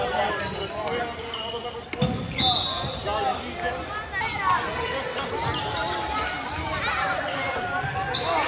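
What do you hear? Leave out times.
Basketball dribbled and bouncing on a hardwood gym floor during play, with indistinct calls and chatter from players and spectators throughout.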